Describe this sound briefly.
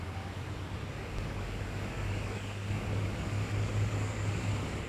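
Vehicle engine hum with rushing, splashing floodwater as a car drives through water flowing across a road.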